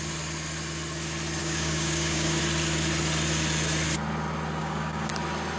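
Band sawmill sawing a poplar log: a steady machine hum under the loud hiss of the blade running through the wood. About four seconds in, the sawing hiss cuts off sharply, leaving the hum.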